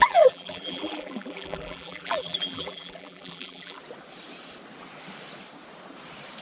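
Shallow creek water running over a riffle, a steady rush, with two short falling squeaks, one at the very start and one about two and a half seconds in.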